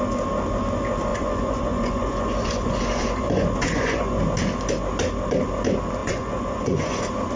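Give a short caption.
Steady hum of an electric ice cream maker churning.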